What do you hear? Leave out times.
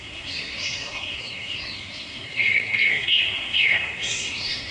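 Chicken pieces shallow-frying in hot oil in a nonstick pan: the oil sizzles and crackles throughout.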